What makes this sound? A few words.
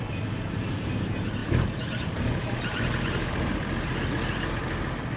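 engine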